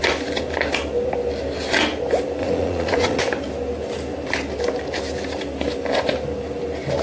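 Paper packet of a sheet face mask being torn open and handled by hand: scattered crinkles and sharp paper snaps at irregular intervals.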